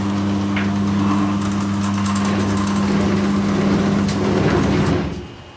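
LiftMaster 5580 electric garage door opener running, humming steadily with clicks and rattles as it drives a canopy door up on its arm. It stops suddenly about five seconds in as the door reaches the open position.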